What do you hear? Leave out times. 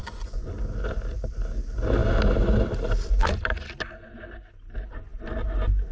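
Water sloshing and churning close to the microphone as a spearfisher moves through the stream.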